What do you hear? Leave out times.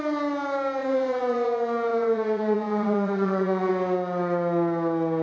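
Electromechanical civil-defence siren sounding the first tone of the German fire-alarm signal.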